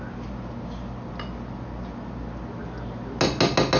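A big serving spoon tapping quickly against the rice pot and bowl, about six sharp clinks in under a second near the end, knocking rice off the spoon.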